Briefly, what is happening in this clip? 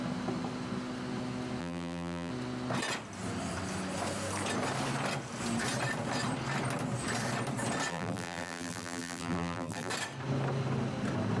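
Heil 5000 rear-loader garbage truck at work.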